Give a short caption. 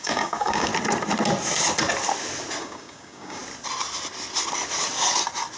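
Hard plastic charger casing and its parts being handled and fitted together by hand: irregular clicks, knocks and scraping.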